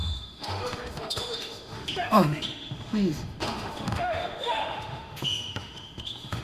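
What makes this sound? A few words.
basketball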